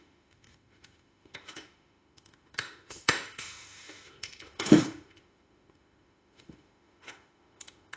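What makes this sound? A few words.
rivet tool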